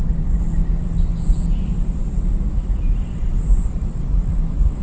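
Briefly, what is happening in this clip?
Meadow ambience.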